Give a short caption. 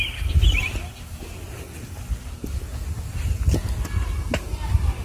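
A small bird chirping.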